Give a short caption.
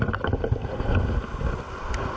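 Wind buffeting the microphone over shallow sea water.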